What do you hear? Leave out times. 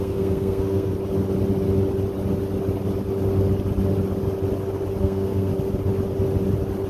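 A small boat's motor running at a steady speed, a constant hum with a low rumble of water and hull beneath it.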